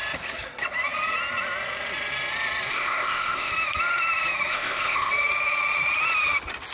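Electric drive motor and gearbox of a battery-powered ride-on toy Lamborghini whining as the car drives along, the pitch wavering with speed and load. The whine stops shortly before the end.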